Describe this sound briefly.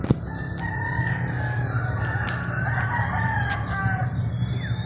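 Roosters crowing in repeated long calls.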